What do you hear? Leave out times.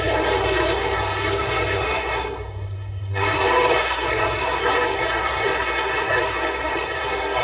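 Norfolk Southern SD60E locomotive's air horn blowing the grade-crossing signal: two long blasts, one short, one long.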